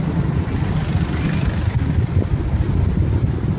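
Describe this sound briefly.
Motorbike running through city traffic, with a steady low rumble of engine and road noise and wind buffeting the microphone.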